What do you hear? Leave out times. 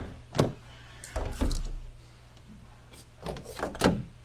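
Irregular clicks, taps and several heavier thumps from hand work with tools and plastic trim around a car's wiper cowl, over a steady low hum.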